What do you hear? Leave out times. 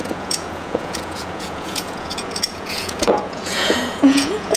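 Vegetable peeler scraping the skin off raw potatoes in short, irregular strokes.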